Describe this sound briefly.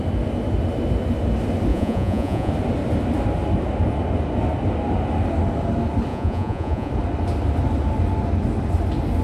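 V3A-2010-CA articulated tram running, heard from inside the car: a steady low rumble of wheels on the rails.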